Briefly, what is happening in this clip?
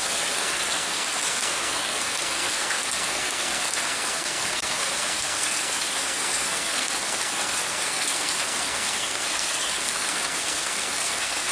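Heavy rain falling steadily.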